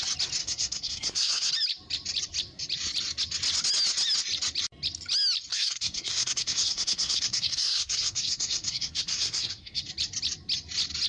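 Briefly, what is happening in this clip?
Bird-lure recording of small songbirds: a dense chatter of rapid, high-pitched chirps and twitters, breaking off briefly a few times. It is a lure call played to draw small birds in.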